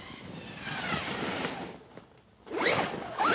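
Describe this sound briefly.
Brushless electric motor of a Hobao Hyper ST Pro 1/8-scale RC stadium truck whining with the throttle as it drives.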